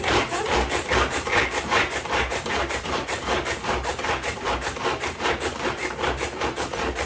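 Hand-operated plastic food chopper being worked with rapid, even strokes, its blades scraping and grinding garlic and ginger into a paste, roughly four strokes a second.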